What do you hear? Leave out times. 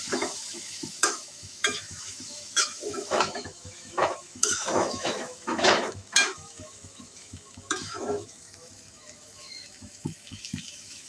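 Metal spatula scraping and stirring through a frying shrimp and vegetable mash in a black wok-shaped pan, over a steady sizzle.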